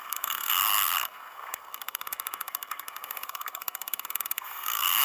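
Multiplier fishing reel's clicker ratcheting rapidly and evenly as a hooked fish pulls line off against the drag; the angler takes the fish for a shark. Bursts of rushing noise come about half a second in and near the end.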